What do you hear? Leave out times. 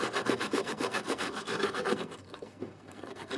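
Hand wire brush scrubbing corrosion off a car battery cable terminal in rapid back-and-forth strokes.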